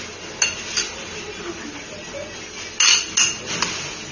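Metal spoon clinking against a white ceramic bowl while scraping chopped coriander out of it: two faint clicks early, then three sharper clinks in quick succession about three seconds in.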